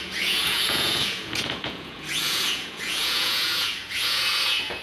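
Toy quadcopter's four small motors and propellers whirring in flight, the whine rising and falling in about four surges, then fading away near the end.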